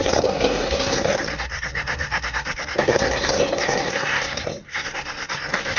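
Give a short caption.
Pen rubbing back and forth on a paper worksheet, shading a drawing in runs of quick scratchy strokes broken by short pauses.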